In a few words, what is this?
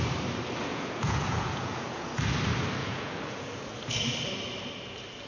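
basketball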